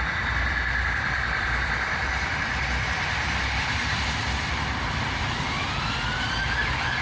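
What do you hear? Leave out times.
Emergency-vehicle siren on the dual carriageway.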